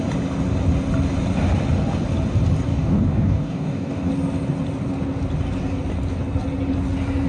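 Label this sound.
boat engine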